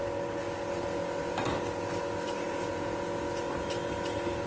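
Red silicone spatula stirring thick cheese cream in a saucepan: faint scraping and tapping against the pot, with one sharper knock about one and a half seconds in, over a steady hum.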